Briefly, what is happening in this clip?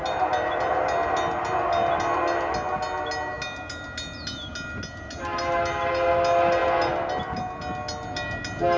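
Canadian Pacific locomotive's multi-note air horn sounding two long blasts and a short one, the grade-crossing warning, as the train approaches. Under it.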